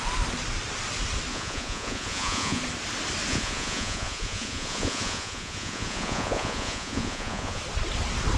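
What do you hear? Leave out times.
Spinnaker halyard being hauled up by hand at the mast.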